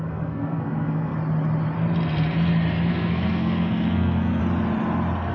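A motor vehicle's engine running: a steady low hum with road-like noise that swells through the middle and eases toward the end.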